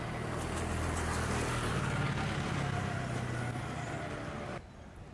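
Motor scooters riding past, their engines growing louder to a peak about two seconds in and then easing off. About a second before the end the sound cuts off suddenly to a much quieter, calm waterside hush.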